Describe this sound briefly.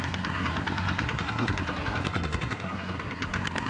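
Rice combine harvester running steadily while it cuts.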